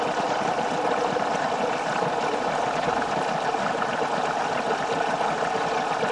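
LG front-loading washing machine filling through its water inlet valve in service test mode: a steady rush of water into the drum as the level nears the machine's full-rinse cut-off.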